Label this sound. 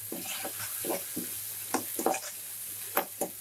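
spatula stirring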